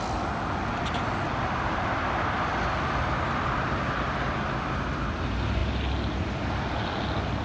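Steady low rumble of distant vehicles.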